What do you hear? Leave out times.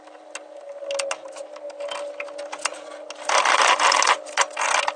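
Hand work on metal engine parts: scattered clicks and taps.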